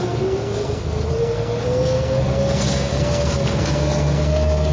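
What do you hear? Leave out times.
Scania L94UB single-decker bus accelerating: a steady engine rumble with a whine that rises in pitch as it picks up speed.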